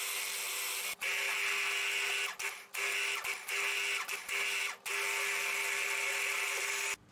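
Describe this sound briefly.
Benchtop milling machine running, its cutter machining an aluminium plate: a steady high hiss with a held tone, broken by a few short gaps.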